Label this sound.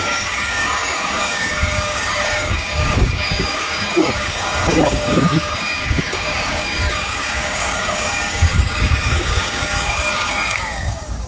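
heat gun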